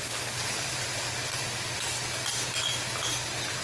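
Cabbage, bell pepper and onion sizzling in a pan over a high gas flame, with a spatula clicking and scraping against the pan several times from about a second in as the filling is stirred. A steady low hum runs underneath.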